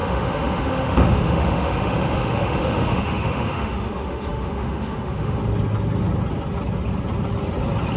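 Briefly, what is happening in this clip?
2008 Scania P380 8x4 dump truck's diesel engine idling steadily.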